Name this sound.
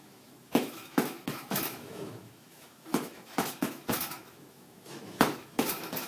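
punching bag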